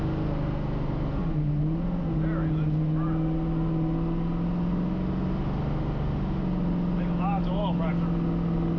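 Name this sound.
car engine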